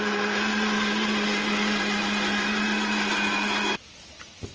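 Electric mixer grinder running at full speed, grinding grated coconut in its steel jar: a loud, steady motor hum with grinding noise that cuts off suddenly about four seconds in.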